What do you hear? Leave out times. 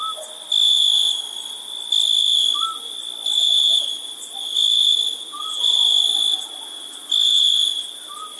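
Crickets chirping.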